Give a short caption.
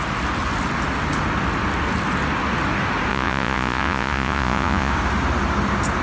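Steady outdoor background noise with a low rumble, typical of distant traffic or wind on the phone's microphone, with no distinct events.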